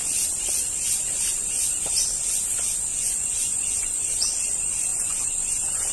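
High-pitched insect chorus: a steady shrill tone with a pulsing chirr that beats about twice a second.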